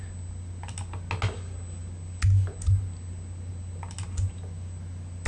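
Scattered clicks and taps from a computer keyboard and mouse during 3D modelling work, about seven in all. The two loudest, near the middle and near the end, land with a dull thump. A steady low hum runs underneath.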